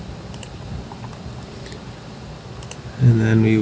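Computer mouse clicks, two quick pairs, about half a second in and about two and a half seconds in, as the Wi-Fi network list is opened. Near the end a man's voice makes a drawn-out steady 'uhh'.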